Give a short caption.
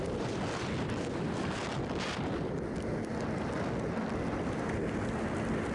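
Triumph Sprint ST 1050's three-cylinder engine running at a steady road speed under heavy wind rush on the microphone.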